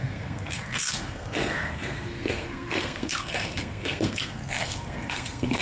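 Close-up wet eating sounds: lips smacking and chewing, with fingers squishing and mixing rice and curry on a steel plate. They come as a string of short, sharp smacks and clicks, the loudest about a second in.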